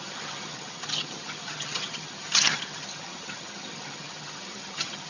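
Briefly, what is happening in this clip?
A series of irregular short crunches and clicks close to the microphone.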